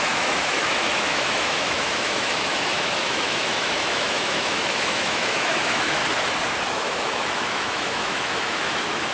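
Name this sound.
stream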